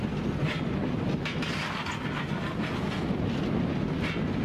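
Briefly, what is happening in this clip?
Steam locomotive running at speed, heard from the cab: a steady rumble with wheels clattering over the rail joints.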